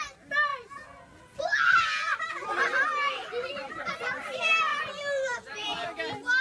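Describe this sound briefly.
A group of young children shouting and squealing excitedly, many high voices overlapping.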